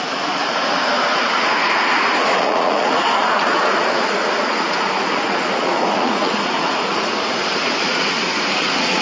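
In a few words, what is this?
aircraft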